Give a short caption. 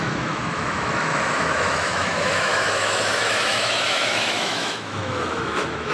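Road traffic going close past.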